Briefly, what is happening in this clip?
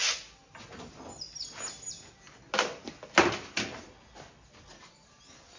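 Scattered knocks and clunks of hand work on a bare metal car body shell.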